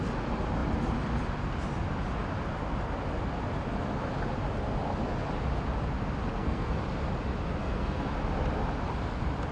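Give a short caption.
Road traffic running steadily.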